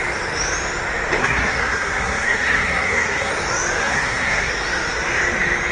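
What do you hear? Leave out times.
Several 1:10 electric RC GT cars with 17.5-turn brushless motors racing: a high-pitched motor whine that rises again and again as the cars accelerate out of the corners.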